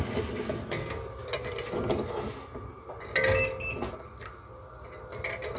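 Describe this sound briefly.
Eggshells knocking against one another and against the pot as raw eggs are set by hand into water, in a run of irregular light clicks and taps. A faint steady hum runs underneath.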